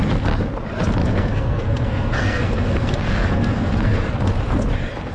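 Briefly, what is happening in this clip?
Wind buffeting the microphone of a camera riding on a cross-country mountain bike at race speed, with frequent short knocks and rattles from the bike over rough ground.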